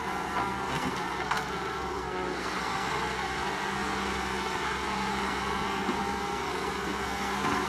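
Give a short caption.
2015 Ponsse Buffalo Alpine forwarder's diesel engine running under hydraulic load, its pitch rising and falling as the crane swings and lifts logs into the bunk. Now and then a sharp knock of a log landing on the load.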